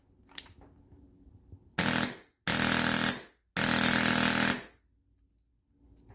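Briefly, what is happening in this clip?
Krytac PDW airsoft rifle with a Wolverine Inferno 2 HPA engine firing.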